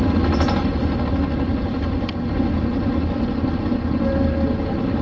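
Hino Blue Ribbon RC monocoque bus's diesel engine running steadily, with one sharp click about two seconds in.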